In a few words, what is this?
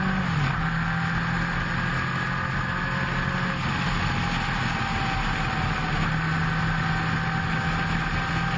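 motorcycle engine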